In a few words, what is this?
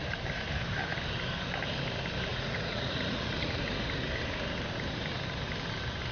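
combine harvester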